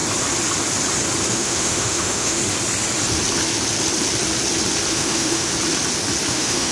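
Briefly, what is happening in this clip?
Heavy rain pouring down in a steady, even hiss.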